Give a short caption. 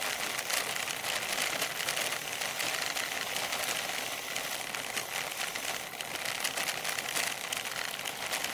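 Bicycle descending a loose gravel road: a steady crackling rattle of tyres on gravel and the bike shaking, picked up by a frame-mounted rear camera.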